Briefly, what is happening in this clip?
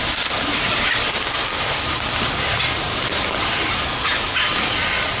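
Squirrel barking: short, sharp alarm calls at irregular intervals.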